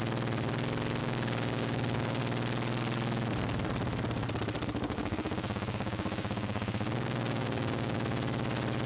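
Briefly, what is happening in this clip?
Motorcycle engine running on the move, heard through a camera mounted low on the bike.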